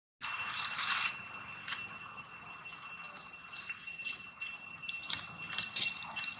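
Outdoor ambience: a steady, high-pitched insect drone, with scattered rustles and clicks of dry leaves. The sound drops out completely for about half a second at the start.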